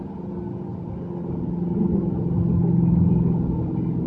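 Small ride boat's motor humming steadily as it moves through the water, swelling louder about two to three seconds in.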